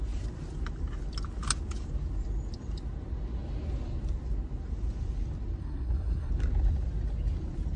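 Car driving on a road, heard from inside the cabin: a steady low rumble of engine and tyres, with a few short clicks between about a half and one and a half seconds in.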